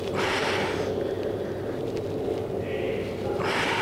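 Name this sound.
breathing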